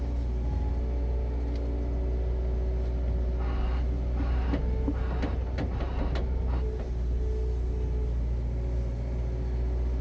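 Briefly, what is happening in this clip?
Engine running steadily with a deep rumble.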